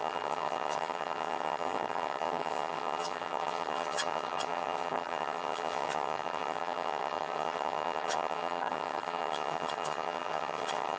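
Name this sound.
handling noise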